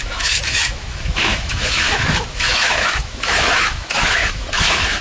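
Steel trowel scraping and smoothing wet concrete, in repeated rasping strokes about twice a second.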